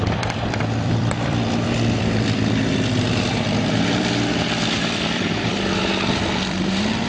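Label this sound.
gunfire, tank engine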